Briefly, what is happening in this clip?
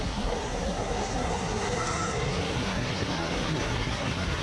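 Airflow buffeting the microphone of a camera on a paraglider in flight: a loud, steady rushing wind noise, heaviest in the low end.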